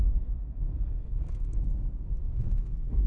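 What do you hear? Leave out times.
Road noise inside a pickup truck's cab while driving: a steady low rumble.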